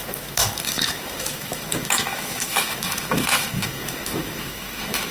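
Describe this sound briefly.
Small plastic toy parts from a Kinder Surprise egg handled and snapped together: scattered light clicks and taps mixed with brief crinkly rustles.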